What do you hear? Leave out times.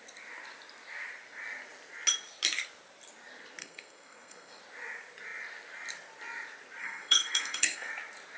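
Metal spoon clinking and scraping against a ceramic bowl of rice pudding.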